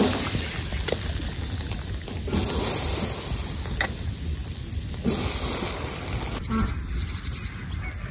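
Whole fish sizzling as they are laid on a wire grill basket over hot charcoal embers, with a few light clicks from the metal grate. The hiss swells in a few surges, then drops away about six and a half seconds in.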